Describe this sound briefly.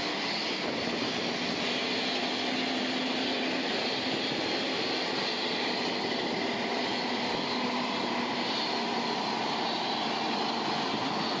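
Steady, loud jet whine and rush from a Boeing 747-400 freighter during pushback by a tow tug.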